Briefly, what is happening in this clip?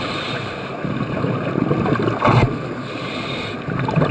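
Underwater sound through a camera housing.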